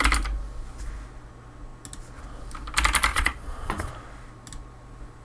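Computer keyboard typing: a short burst of keystrokes at the start, a few single key taps, and another short burst about two and a half seconds in.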